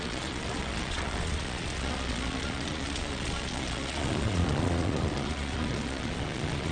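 Steady rain pouring onto wet pavement, with a low rumble of thunder swelling about four seconds in.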